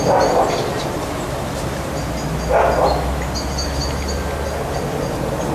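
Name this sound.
dog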